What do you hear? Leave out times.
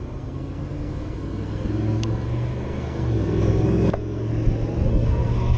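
A truck's engine accelerating as it pulls across the intersection.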